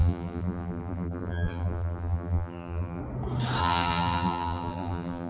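A woman's slow deep breathing: a breath in through the nose trails off at the start, then about three seconds in comes a long breath out through the mouth lasting about two seconds.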